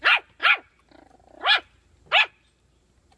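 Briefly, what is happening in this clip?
Yorkshire terrier puppy giving eight short, high-pitched barks.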